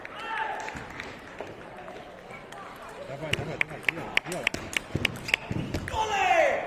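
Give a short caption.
Table tennis rallies: the plastic ball clicking quickly and evenly off the table and rubber paddles in several runs of rapid ticks.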